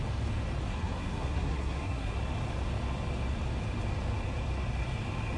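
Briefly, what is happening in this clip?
Cessna 172S's four-cylinder piston engine and propeller running steadily, heard from inside the cabin as a constant low noise with no change in pitch or power.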